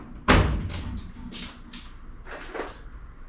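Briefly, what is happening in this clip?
Aluminium bulkhead and fuselage sheet-metal parts knocking and clunking as they are handled and trial-fitted, in irregular scattered knocks with light scraping between them.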